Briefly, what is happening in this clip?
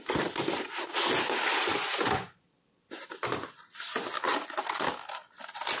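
Packaging of a trading card collection box being opened by hand: the clear plastic insert and cardboard rustle and crinkle in irregular bursts, with short pauses between them.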